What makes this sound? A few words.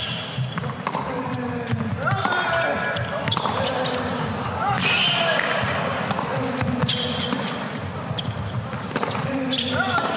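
tennis rally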